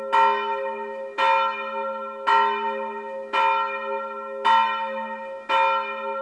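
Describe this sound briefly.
Church bell 2, tuned to A-sharp (Ais1), swinging and ringing alone.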